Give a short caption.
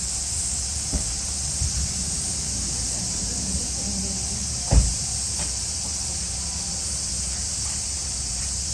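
Steady high-pitched insect chorus.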